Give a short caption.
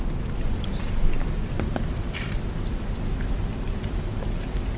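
Water spouting from a cracked retaining wall after typhoon rain and splashing down, a steady rush of water with scattered drips.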